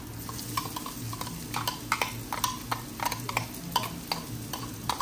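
Blended shallot and garlic paste sizzling as it goes into hot oil in a pot, with a metal spoon clicking and scraping again and again against the glass blender jar as the paste is scraped out.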